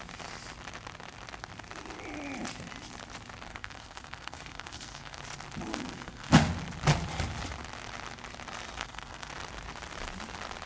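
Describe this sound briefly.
A 400 lb tractor tire dropping flat onto concrete after a flip.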